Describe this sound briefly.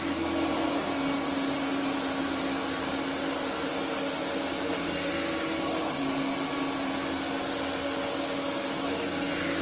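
Philips SpeedPro Max cordless stick vacuum running on its highest (turbo) setting, working over carpet to pick up loose dry black tea.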